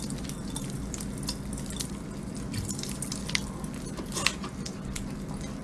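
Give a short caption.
Popping candy crackling in a mouth: faint, irregular little pops and clicks scattered throughout, the carbonated candy sprinkled on fried chicken bursting as it dissolves.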